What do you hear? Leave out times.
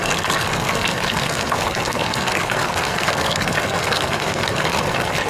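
Shallow stream running over rocks: a steady rush of water with many small splashes and trickles through it.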